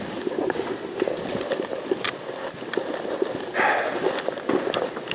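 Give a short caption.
Footsteps of someone walking, with irregular sharp clicks, knocks and scuffs close to the microphone.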